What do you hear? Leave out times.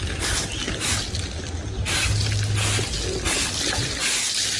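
A short-handled grass-bundle broom sweeping a bare dirt yard.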